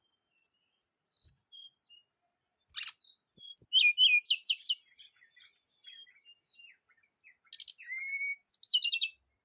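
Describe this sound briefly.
Brown-chested jungle flycatcher singing.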